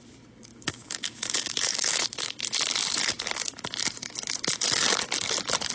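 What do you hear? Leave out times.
Foil-lined wrapper of a baseball trading-card pack crinkling and tearing as it is ripped open by hand.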